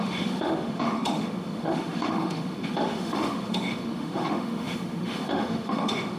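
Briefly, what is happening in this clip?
Slotted spatula stirring chopped onion in a nonstick frying pan.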